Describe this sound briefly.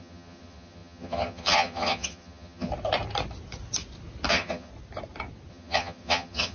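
Wooden popsicle sticks clicking against small glass spice jars and a plastic tub as they are picked out and dropped in, a scatter of light separate clicks.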